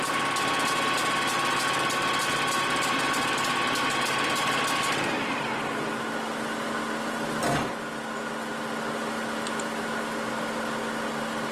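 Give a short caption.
Capstan lathe running in gear, a steady whine with a fast fine clatter from the headstock gearing.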